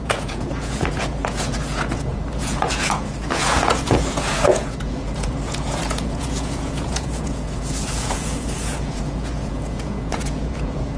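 Hands opening a cardboard mailer box: a run of sharp knocks and clicks on the cardboard as the box is handled and the lid opened, the loudest about four and a half seconds in. Then a soft rustle of the white packing sheet and acrylic plate being lifted out, about seven and a half seconds in.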